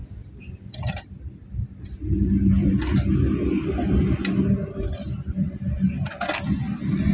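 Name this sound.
hoe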